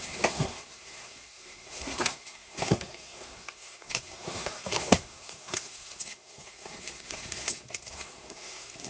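Irregular clicks, knocks and rustling of belongings being handled and moved about in a small room, with a couple of sharper knocks about three and five seconds in.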